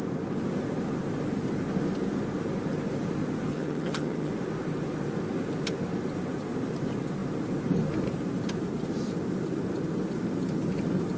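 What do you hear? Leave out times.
Steady car engine and road noise heard from inside the cabin while driving, with a few faint clicks scattered through it.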